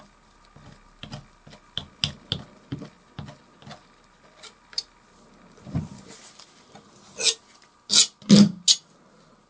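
Steel palette knife handling: a scatter of light taps and clicks, then a dull knock, and near the end four sharper, louder clicks close together.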